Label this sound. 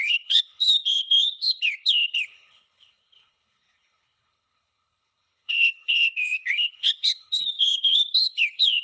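magpie-robin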